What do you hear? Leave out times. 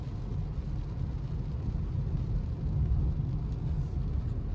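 Steady low rumble of a car driving on a rain-soaked road, heard from inside the cabin: engine and tyre noise with a faint hiss above it.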